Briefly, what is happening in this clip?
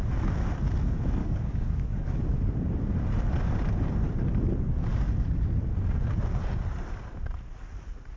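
Wind buffeting the microphone of a camera carried by a downhill skier.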